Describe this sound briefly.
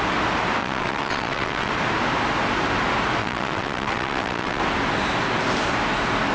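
Steady background noise, an even rushing hiss with no rhythm or pitch.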